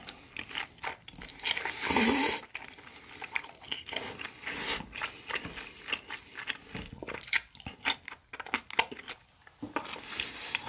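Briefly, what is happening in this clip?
Close-miked eating of spicy whelk and cucumber noodle salad: wet chewing and crunching, with a few longer, louder slurps of somen noodles.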